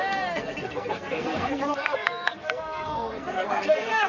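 Spectators chattering, several voices overlapping, with a few short sharp knocks in the middle.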